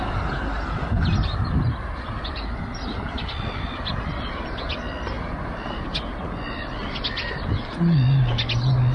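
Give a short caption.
Many birds chirping and calling over a steady outdoor background noise, with a few sharp knocks.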